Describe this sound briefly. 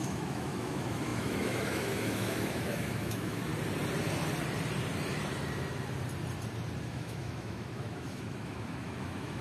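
Steady road traffic noise, with a few faint clicks.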